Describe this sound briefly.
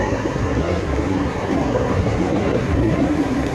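MÁV class 480 electric locomotive and its passenger coaches rolling slowly past and away.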